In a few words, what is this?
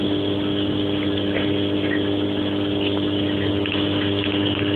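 hum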